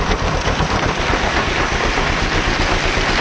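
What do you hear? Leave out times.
Hail and heavy rain pelting down.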